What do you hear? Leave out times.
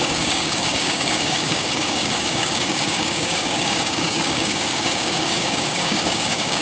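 Water and live fish gushing steadily out of a fish-stocking truck's discharge chute and splashing into a lake.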